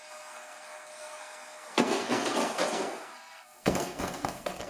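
A model jet dropped about 15 cm lands on a tabletop on its dragged-leg (trailing-link) landing gear: a sudden loud clatter about two seconds in that rattles for about a second. A second, similar impact and rattle follows just before the end, after a steady hum in the first two seconds.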